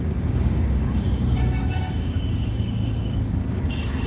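Dense city traffic at close range: many small engines from motorbikes, scooters and auto-rickshaws running in a steady rumble. Vehicle horns sound for about two seconds in the middle and again near the end.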